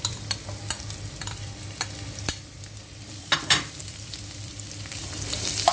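Sliced onions frying in olive oil in a non-stick frying pan, a metal spoon clicking and scraping against the pan as they are tipped in and stirred. The sizzle grows louder from about four and a half seconds in.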